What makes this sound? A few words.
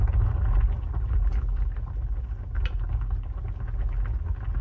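boiling stew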